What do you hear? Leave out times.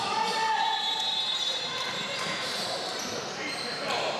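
Basketball game in a gym: a basketball bouncing on the hardwood court amid indistinct shouts from players and spectators, echoing in the large hall.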